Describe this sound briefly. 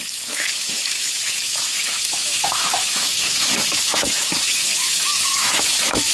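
Food sizzling in a hot pan, with scattered clicks and scrapes of a utensil stirring it.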